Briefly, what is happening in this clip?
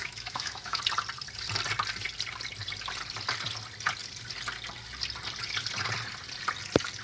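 Kitchen tap running and splashing into a metal tray as hands scrub pieces of cow's foot under the stream.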